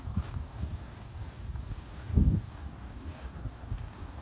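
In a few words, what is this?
wind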